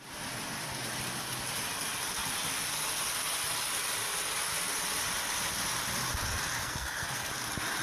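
Lionel Polar Express model train running along its track: a steady running rumble and hiss, with a few low knocks about six to seven seconds in.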